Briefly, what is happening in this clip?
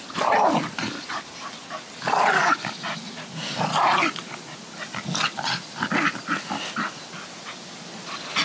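Soft-coated Wheaten Terriers, an old dog and a puppy, play-fighting.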